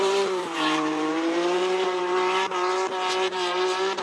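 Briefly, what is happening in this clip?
BMW E30 drift cars' engines revving hard, their pitch swinging up and down over and over as the throttle is worked, held high for long stretches, with tyres squealing as the cars slide sideways.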